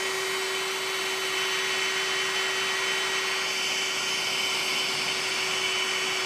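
Electric heat gun running steadily, its fan motor whining at one even pitch under a rush of hot air, as it shrinks heat-shrink sleeving onto a pair of wires.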